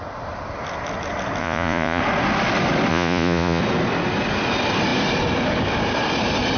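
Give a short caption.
A locomotive-hauled passenger train with a long rake of coaches approaching and passing at speed.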